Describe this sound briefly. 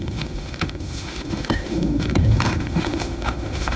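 A metal digging bar with a flat blade striking and prying into hard, dry cracked clay, making a handful of sharp knocks. Between them comes the faint crumble and scrape of breaking clods.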